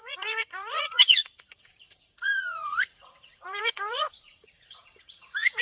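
Indian ringneck parakeets chattering: about five bursts of high-pitched, speech-like calls whose pitch wavers up and down, separated by short pauses.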